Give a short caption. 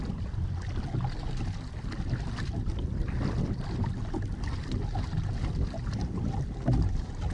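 Wind buffeting the microphone over choppy sea water slapping and splashing against a small outrigger boat's hull.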